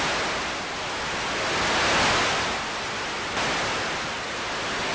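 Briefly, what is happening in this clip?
Surf breaking and washing onto a beach.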